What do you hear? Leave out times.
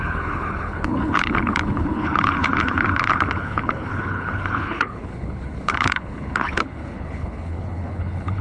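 Mountain bike riding along a city street, heard from a handlebar-mounted camera: a steady rumble of tyres and wind with sharp knocks and rattles as the bike goes over bumps, among car traffic.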